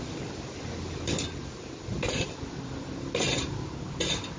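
Metal spade blade digging into garden soil: about five sharp strokes roughly a second apart, some followed by a short scrape.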